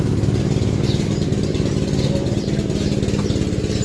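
A small engine running steadily at an even idle, a continuous low drone with a fast regular pulse.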